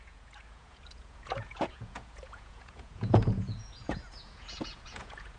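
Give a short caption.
Wooden flat-bottomed boat being poled, with scattered knocks and thuds of the pole and feet against the hull.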